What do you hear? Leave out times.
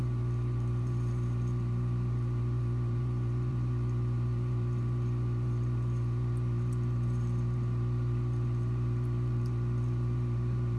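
Aquarium sump equipment humming steadily, with a low electric drone and a stack of even overtones, over faint water movement.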